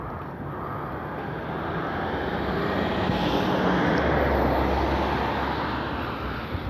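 A car driving past on the street: its tyre and engine noise swells to a peak near the middle and then fades away.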